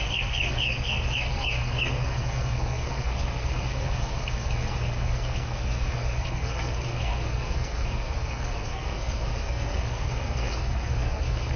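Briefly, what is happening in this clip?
Steady low background hum.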